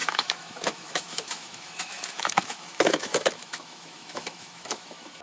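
Plastic-wrapped snack packs crinkling and clicking as they are handled and packed into a plastic storage bin: a run of irregular rustles and light knocks, busiest about three seconds in.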